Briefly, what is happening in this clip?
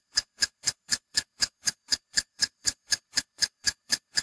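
Steady, even ticking.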